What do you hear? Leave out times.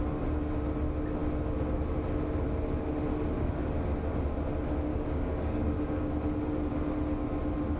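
Running sound inside a JR 115 series 1000-subseries electric train, recorded in motor car MoHa 114-1181: a continuous, even rumble with a steady hum.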